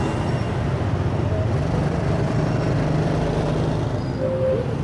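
Steady street traffic noise, with an engine hum passing for a couple of seconds in the middle.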